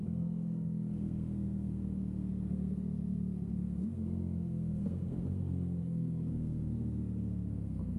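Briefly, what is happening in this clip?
Aprilia RS660's parallel-twin engine through a Mivv Delta Race exhaust, heard from on the bike while riding.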